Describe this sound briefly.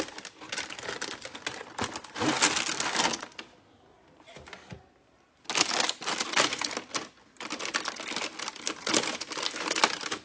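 Unboxing handling noise: a toy walkie-talkie set's cardboard box and plastic packaging rustling and scraping in three long stretches, with scattered sharp plastic clicks and taps as the walkie-talkies are handled.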